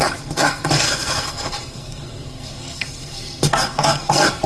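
Freshly pounded spice paste frying in hot oil in a pan, sizzling steadily while a spatula stirs and scrapes it in quick strokes, at the start and again from about three and a half seconds in.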